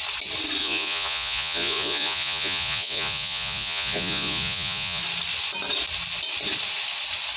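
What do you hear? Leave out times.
Sliced onions frying in hot oil in a kadhai, a steady sizzle, as they brown toward light golden. A metal ladle stirs and scrapes against the pan now and then, in short clusters of strokes.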